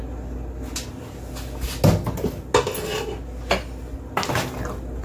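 Kitchen utensils knocking and scraping against a stainless steel cooking pot as cooked rice is spooned in and mixed with chicken. There is one sharp clang about one and a half seconds in, then a few lighter knocks.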